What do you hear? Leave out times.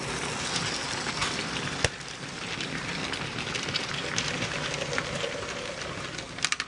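Motorised LEGO train running along plastic track, a steady rattle with fine rapid clicking from its wheels and motor that grows louder as it comes close.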